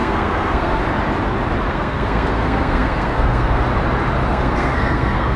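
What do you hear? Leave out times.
City street ambience.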